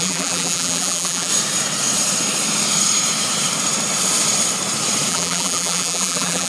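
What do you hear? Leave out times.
Fire department helicopter running on the ground with its rotor turning, a steady turbine whine over the engine and rotor noise.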